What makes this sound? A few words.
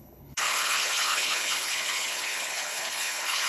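chainsaw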